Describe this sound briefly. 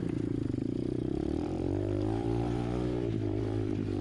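Apollo RFZ 125cc pit bike's single-cylinder four-stroke engine running under way.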